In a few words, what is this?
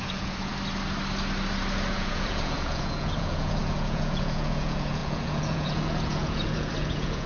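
engine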